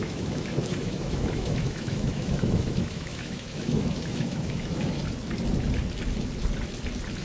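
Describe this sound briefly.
Thunderstorm: steady rain with low rumbles of thunder throughout.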